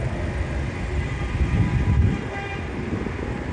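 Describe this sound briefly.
Street traffic.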